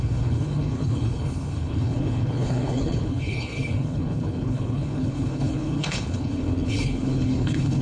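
Steady low background hum, with a few sharp clicks from a smartphone being handled. Two short high tones sound, about three and a half seconds in and again about seven seconds in.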